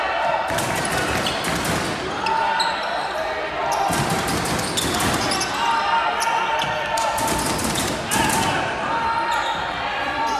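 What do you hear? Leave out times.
Sneakers squeaking and footsteps on a hardwood sports hall floor as players run and cut, with shouts among them, echoing in a large hall.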